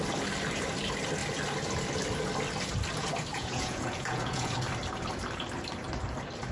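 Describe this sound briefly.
Water trickling and splashing in a steel kitchen sink as soaked wheat grains are tipped from a plastic tub into a steel bowl. A few light knocks.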